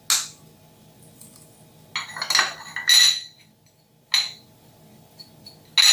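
Glass spice grinder filled with cumin seeds clicking and clinking in a handful of separate sharp knocks as its top is turned to tighten the grind setting; the loudest clink comes about three seconds in.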